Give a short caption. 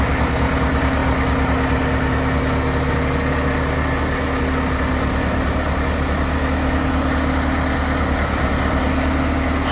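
Renault Premium 320 DCI truck's diesel engine running steadily while its Hiab crane is worked, with a steady hum that drops out for a while and returns as the boom moves.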